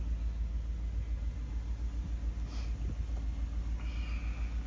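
Power convertible top of a 1959 Lincoln running with its switch held, a steady low motor rumble as the top rises.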